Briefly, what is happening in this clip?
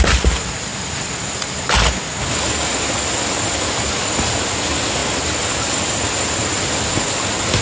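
Sharp chopping strikes of a blade into wood, about nine at uneven intervals.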